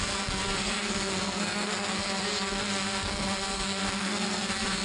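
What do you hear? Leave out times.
Quadcopter's motors and propellers holding a steady hover in GPS position hold, giving an even hum that does not change in pitch.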